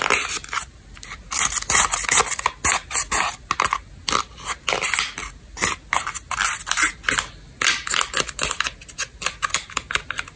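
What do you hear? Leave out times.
A plastic spatula scraping pressed makeup in a palette, and hands handling makeup and craft supplies over a glass tray. A run of quick scratchy scrapes and clicks.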